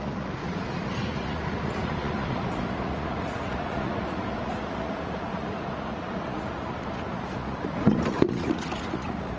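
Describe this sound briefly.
Steady background traffic noise with faint voices.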